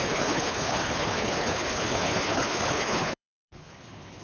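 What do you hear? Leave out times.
Creek water rushing steadily over boulders in a small cascade.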